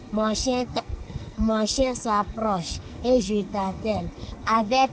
Avepozo, Togo, rec feb. 1984
6 year old Marie is reciting a french text learned in school